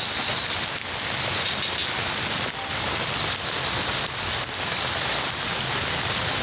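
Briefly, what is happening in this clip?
Steady rain falling on pond water and leaves.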